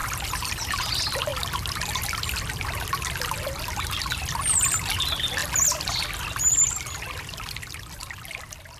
Court-St.-Étienne, Belgique - A river
A small river, called "Le Ry d'Hez".